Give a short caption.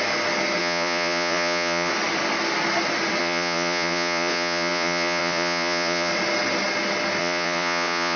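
MAHO CNC universal milling machine running while its rotary table turns: a steady machine whir with a few thin steady tones in it that drop out and come back.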